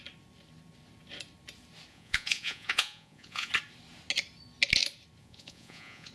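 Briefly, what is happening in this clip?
Irregular metallic clinks and clicks of steel parts and tools being handled while the rear wheel hub is fitted onto the axle of an ATV.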